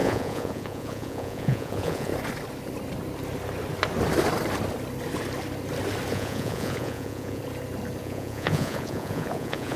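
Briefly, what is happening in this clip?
Sound of a small boat at sea: wind buffeting the microphone and water washing against the hull over a steady low hum, with a few faint knocks from handling on the bait board.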